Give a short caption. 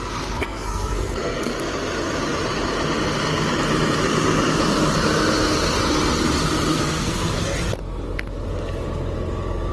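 Lorries with diesel engines running and driving past, a deep rumble that swells and fades across several spliced clips.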